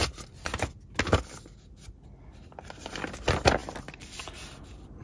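Paper instruction sheet rustling and crinkling as it is unfolded and smoothed flat by hand, in three short rustles.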